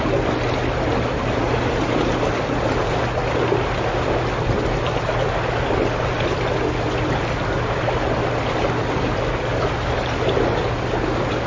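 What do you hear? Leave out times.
Steady churning and burbling of water stirred up by a dock's de-icing bubblers, with a steady low hum underneath.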